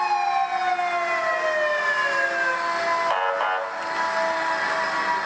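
Fire engine siren winding down, its pitch falling slowly over a few seconds. A short horn blast about halfway through.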